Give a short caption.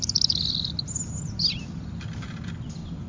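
Wild birds calling.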